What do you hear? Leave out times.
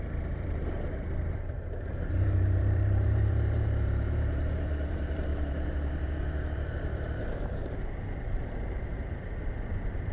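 Motorcycle engine running as the bike rides along an unpaved dirt road, over a steady rush of noise.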